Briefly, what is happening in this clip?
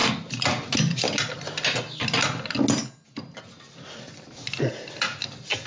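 Irregular metallic clicking and clatter of hand tools working on bolts.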